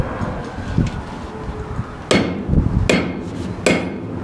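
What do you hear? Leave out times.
Sharp, irregular knocks and taps as a forged axe is hafted: the wooden handle and steel head are struck against a steel anvil to seat the head, with a few duller thumps in between.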